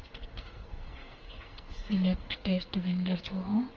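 Computer keyboard keys clicking as a name is typed. About two seconds in, a voice speaks a few low, indistinct syllables.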